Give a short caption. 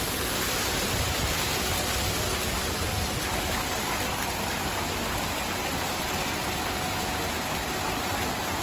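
Fountain jets splashing steadily into a shallow tiled pool, a continuous even rush of falling water.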